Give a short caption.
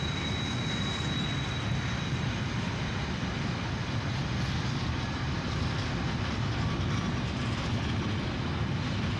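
Freight train of sliding-wall covered wagons rolling past on steel rails, with a steady loud rumble of wheels on track.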